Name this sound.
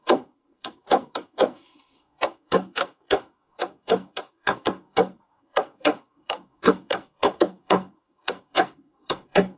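magnetic balls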